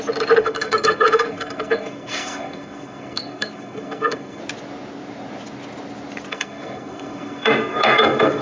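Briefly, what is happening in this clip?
Small metallic clicks and taps of a 4 mm Allen wrench working M5 socket-head bolts that fasten a metal spindle mount to a CNC router's Z-axis carriage.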